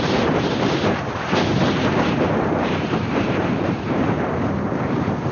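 Wind buffeting the microphone of a phone carried by a skier going downhill, mixed with the hiss and scrape of skis on packed snow, coming in uneven surges.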